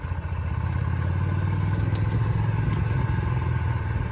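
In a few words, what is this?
engine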